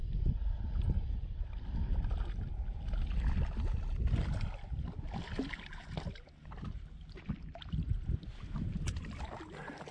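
Wind buffeting the microphone with a low rumble, then water splashing and sloshing with small knocks from about three seconds in.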